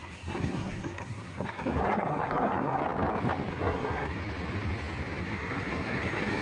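Outdoor road traffic noise with wind buffeting the microphone, growing louder about two seconds in.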